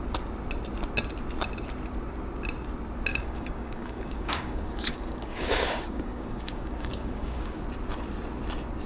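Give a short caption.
A person chewing and crunching food close to the microphone, with many small wet clicks from mouth and fingers as she eats with her hands.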